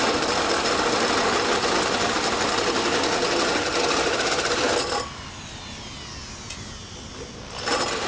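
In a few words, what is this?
hole saw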